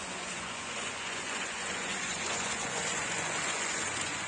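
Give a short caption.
HO-scale model train running on the layout's track.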